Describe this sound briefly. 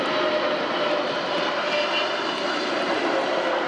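Twin-engine Boeing 777 jet airliner landing: the turbofan engines whine with several tones that fall slightly in pitch as it passes.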